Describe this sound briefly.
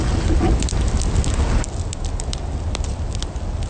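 Wood campfire crackling, with irregular sharp pops and snaps.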